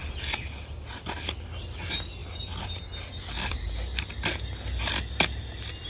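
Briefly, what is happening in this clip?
Bushcraft knife carving curled shavings down a stick of weathered outdoor wood held upright on a stump: repeated scraping strokes at an uneven pace. Faint bird chirps can be heard in the background.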